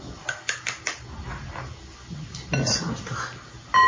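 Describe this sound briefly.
Kitchen utensil clinking and scraping against a bowl.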